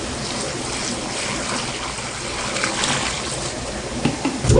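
Water trickling from a jug onto powder and shrimp paste in a steel mixing bowl, faint. Near the end a machine, likely the mixer, starts suddenly and runs on steadily, much louder.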